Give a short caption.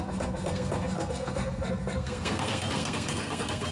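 Steady low machine hum with many short metallic clinks and knocks from steel being handled.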